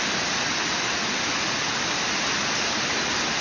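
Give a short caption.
Rushing white water of the Brooks River pouring over Brooks Falls and through the rapids below, a steady, even roar.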